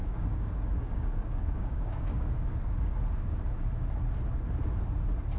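Inside the cab of a 1993 Ford F150 with the 300 inline-six, driving on a gravel road: a steady low rumble of the engine and the tyres on the gravel.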